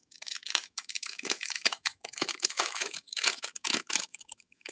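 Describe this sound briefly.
Upper Deck Series One hockey card pack being torn open by hand and its wrapper crinkled while the cards are pulled out.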